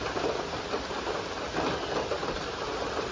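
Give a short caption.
Steady rain: a dense, even patter of many small drops falling without a break.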